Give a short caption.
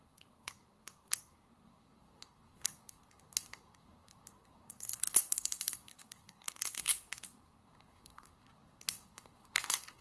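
Small cardboard mystery box of a Funko Bitty Pop mini figure being opened by hand: scattered light taps and clicks.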